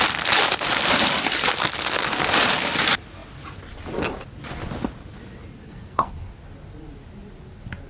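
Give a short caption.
Plastic packaging and bubble wrap crinkling and tearing as parcels are unwrapped by hand, in two long stretches of rustling.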